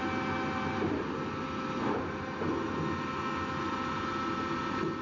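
Toolmex TUR 560 M engine lathe running: a steady mechanical whir with several steady whining tones from the headstock gearing. Some of the tones drop out about a second in, the sound dips briefly at about two seconds, and there is a click near the end.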